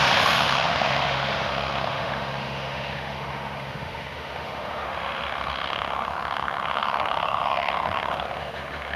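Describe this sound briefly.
Factory-built Falco light aircraft making a low flyby at about 200 mph.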